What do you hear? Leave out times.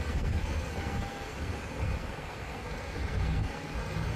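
Engine and road rumble of a moving RV heard from inside the cabin, with wind noise over the microphone.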